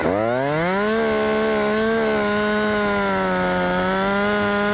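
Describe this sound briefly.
Small chainsaw cutting a face notch into a tree limb.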